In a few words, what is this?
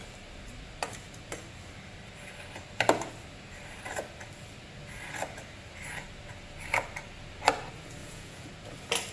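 sewing machine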